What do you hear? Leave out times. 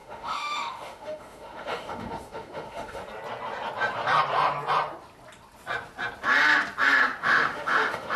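A flock of greylag geese honking in several bouts of rapid calls.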